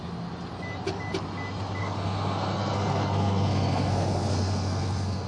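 A steady low engine hum, with a rushing noise that swells to a peak past the middle and then fades, like a vehicle going by. About half a second in there are two sharp clicks and a few short, evenly spaced high beeps.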